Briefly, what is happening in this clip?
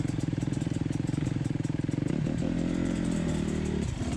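Dirt bike engine running steadily at low revs over rough trail, with a few brief rises in pitch as the throttle is opened.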